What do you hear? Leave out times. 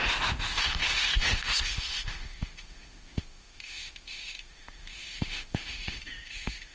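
Handling noise from an action camera: a hand rubbing and scraping against the camera body.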